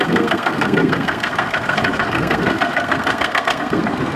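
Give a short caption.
Kubota ZT140 single-cylinder diesel engine of a two-wheel walking tractor running under load, a steady fast knocking beat of firing pulses as the machine works through the mud.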